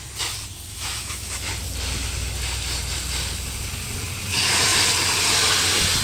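Water jetting from a brass garden-hose nozzle and splashing against a Turbo 400 transmission's aluminium case as it is rinsed of degreaser and grime. The spray's hiss grows much louder about four and a half seconds in and holds, over a low steady rumble.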